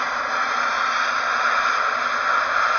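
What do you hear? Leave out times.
Jet airliner rolling out on the runway: a steady rushing noise that slowly grows louder.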